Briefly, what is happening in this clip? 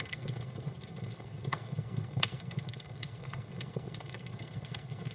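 Log fire crackling in a fireplace: irregular sharp pops and snaps over a steady low rumble.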